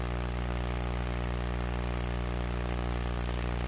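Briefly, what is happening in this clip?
Steady electrical hum and buzz on the sound track, unchanging throughout, with no other sound.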